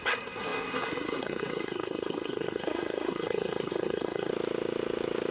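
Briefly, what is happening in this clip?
Suzuki Satria FU's single-cylinder four-stroke engine running under way with wind noise.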